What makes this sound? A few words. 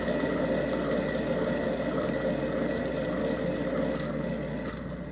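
paint spinner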